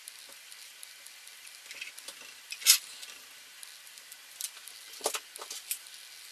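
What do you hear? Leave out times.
Scattered light clicks and taps of small plastic battery-case parts being handled and pressed together around a metal tube.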